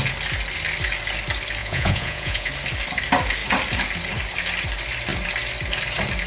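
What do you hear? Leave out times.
Eggplant omelette with minced meat sizzling steadily in oil in a frying pan.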